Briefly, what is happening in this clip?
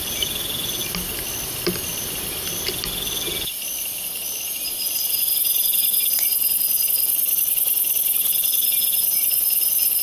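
Night insects, crickets or bush crickets, chirping in evenly repeating high-pitched pulses, with scattered faint clicks and rustles.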